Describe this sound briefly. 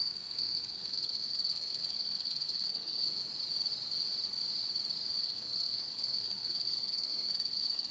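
Insects chirping: a faint, steady high-pitched trill that pulses quickly and evenly throughout.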